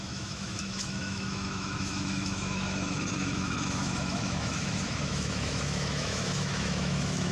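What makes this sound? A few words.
engine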